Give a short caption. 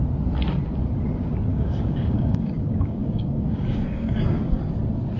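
Steady low rumble of wind and water around a kayak, with a few faint light clicks and squeaks from a spinning rod and reel being handled.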